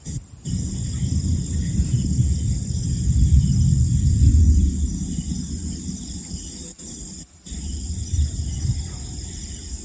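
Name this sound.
insects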